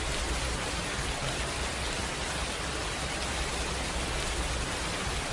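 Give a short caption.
Heavy rain falling steadily: an even, unbroken hiss with a low rumble underneath.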